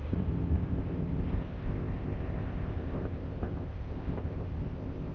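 Wind rushing over the microphone of a camera on a moving motorbike, a steady low rumble of buffeting air.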